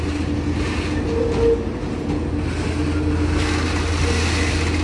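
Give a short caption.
Diesel-hauled passenger coaches rolling along a station platform: a steady low rumble with a few sharp wheel clicks over rail joints and faint wheel squeal at times.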